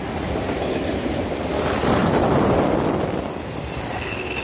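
Freight train of autorack cars rolling past, wheels rumbling on the rails. A high, steady wheel squeal sets in about a second in and fades near the end, while the rumble swells loudest around the middle.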